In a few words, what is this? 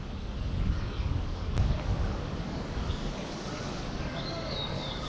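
wind and birds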